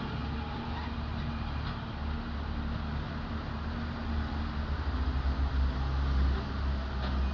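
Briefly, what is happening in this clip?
Dump truck's diesel engine running steadily as the truck drives away along a narrow cutting.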